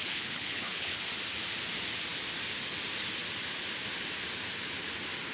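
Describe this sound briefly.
Steady rush of a swollen, muddy river running high after heavy rain.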